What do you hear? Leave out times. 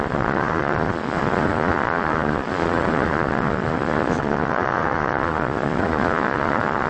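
Loud, steady rush of airflow over the microphone of an action camera mounted on an RC model plane in flight, swelling slightly now and then.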